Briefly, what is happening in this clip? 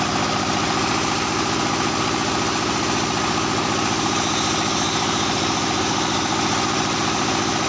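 Small single-cylinder diesel engine running steadily at idle, the engine that drives a plastering machine's hose pump through a V-belt and reduction gearbox.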